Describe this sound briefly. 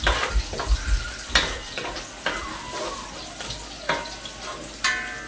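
Chopped onions frying in hot oil in a large metal pot, sizzling steadily.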